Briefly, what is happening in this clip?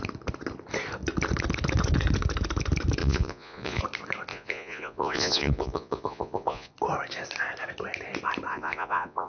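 Close-to-the-microphone ASMR whispering, mixed with rapid clicks and taps as a hand moves quickly right in front of the microphone.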